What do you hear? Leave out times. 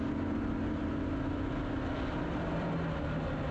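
Engine of a homemade three-wheeled off-road motorcycle running while it is ridden.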